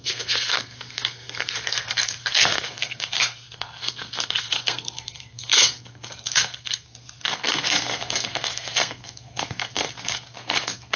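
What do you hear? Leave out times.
Wrapping paper rustling and crinkling as a present is folded and wrapped, in stretches that come and go, with sharp snaps now and then.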